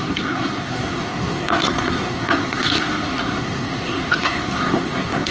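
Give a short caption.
Small plastic LEGO bricks clicking and tapping as they are handled, pressed together and picked off a tabletop: scattered light clicks.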